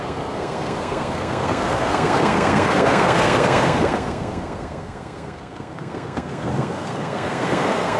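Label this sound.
waves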